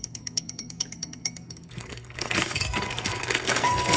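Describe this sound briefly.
Kitchen sounds of cooking on an electric coil stove.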